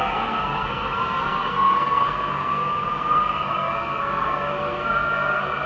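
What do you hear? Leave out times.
Bombardier Talent 2 (class 442) electric multiple unit pulling away, its traction inverters whining in several tones that climb steadily in pitch as it gathers speed.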